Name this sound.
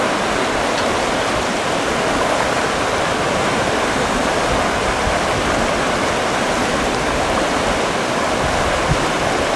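river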